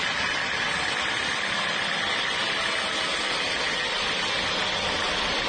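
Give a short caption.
Band sawmill running, its blade cutting lengthwise through a bayur (wadang) log: a steady, even machine noise with no breaks.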